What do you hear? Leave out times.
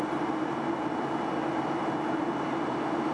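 Steady cabin noise inside a Boeing 737-800 in flight: the even drone of its CFM56-7B turbofan engines and the air rushing past the fuselage, with a strong low hum that never changes.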